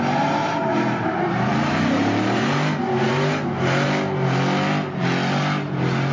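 Pickup truck engines revving hard during a burnout, with the drive tyres spinning on the pavement. The revs rise and fall, and in the second half they surge in repeated pulses.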